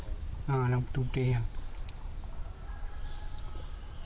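A man's voice speaks briefly in the first second and a half, then fades to faint background noise. A thin, steady, high-pitched whine runs throughout.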